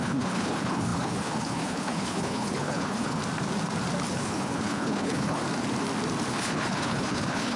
Sales Canal
Canal, boats, pedestrians, bicycles.